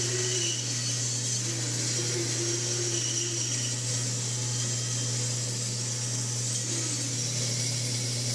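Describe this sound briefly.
Bandsaw running steadily and cutting a curve through a piece of wood, a constant motor hum under the hiss of the blade.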